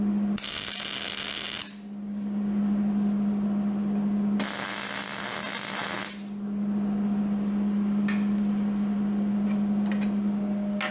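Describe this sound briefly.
Hobart 210 MVP MIG welder laying tack welds on steel.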